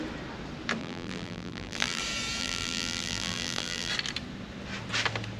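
Kaiweets ES20 electric screwdriver's small motor whirring, not terribly loud, as it turns out laptop screws; the steady whine starts about one and a half seconds in and runs for about two seconds. A few light clicks of screws and bits come before and after it.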